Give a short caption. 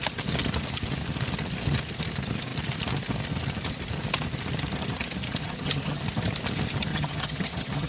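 Wood fire burning in a fireplace: a steady hiss of flames with frequent sharp crackles and pops from the burning logs.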